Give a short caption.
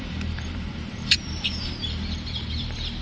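Strutting Bronze turkey toms drumming: a deep, steady low hum that swells and eases. Small birds chirp faintly over it in short high calls.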